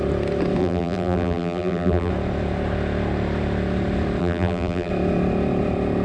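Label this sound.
motorcycle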